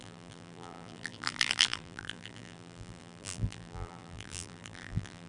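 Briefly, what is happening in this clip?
Scattered light clicks, clinks and rustles of spray-paint cans, caps and Play-Doh tubs being picked up and handled on grass and cardboard.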